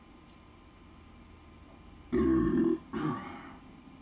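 A man's loud burp about two and a half seconds in, in two parts, the second weaker and fading.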